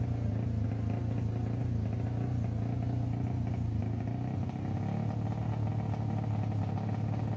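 A single-cylinder Yamaha Sniper 150 motorcycle engine running at a steady speed while its engine-control box is tuned from a laptop, with a slight change in its note about five seconds in.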